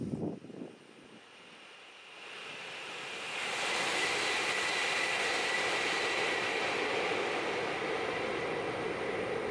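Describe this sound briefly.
Shinkansen train passing at high speed.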